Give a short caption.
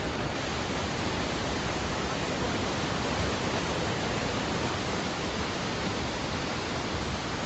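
Snowmelt waterfall pouring.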